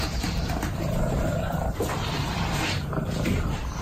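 Domestic cat purring steadily while being brushed, with the soft rasp of brush strokes through its fur and a short click about three and a half seconds in.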